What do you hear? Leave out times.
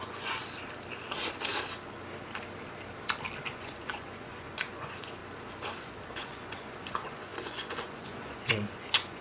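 Close-up chewing of sauced fried chicken: wet mouth smacks and clicks, with bites and crunches scattered irregularly.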